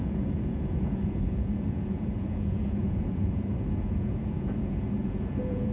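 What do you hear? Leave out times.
Cabin noise of an Airbus A320-family airliner taking off.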